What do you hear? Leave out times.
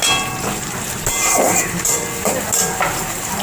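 Sliced onions sizzling in hot oil in a kadai, with a metal spatula scraping and knocking sharply against the pan at irregular intervals as they are stirred.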